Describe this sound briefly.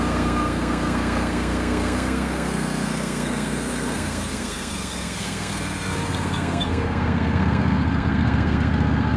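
Wood-Mizer LX150 band sawmill running steadily as its band blade cuts through a cherry log, with a hiss over the engine.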